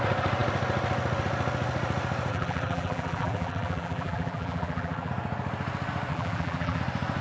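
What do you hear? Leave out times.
Single-cylinder diesel engine of a two-wheel power tiller running steadily under load while tilling a field.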